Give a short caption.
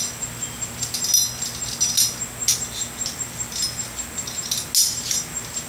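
Metal climbing hardware clinking as a rappel rack is rigged onto the rope: sharp, irregular clicks and clinks of the rack's bars and carabiners, about a dozen in all.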